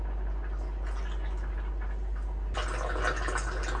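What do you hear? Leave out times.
Moroccan mint tea poured from a silver teapot.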